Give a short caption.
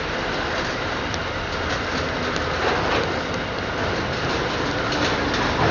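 Freight train wagons loaded with open-top containers rolling steadily past at close range, wheels clicking over the rail joints.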